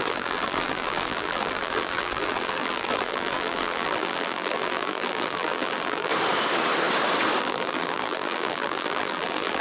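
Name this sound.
stream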